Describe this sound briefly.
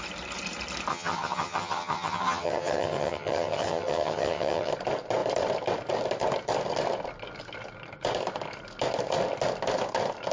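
Many glass marbles rolling down wooden wave-track slopes, clicking against the wood and each other, and dropping into a plastic toy dump truck's bed.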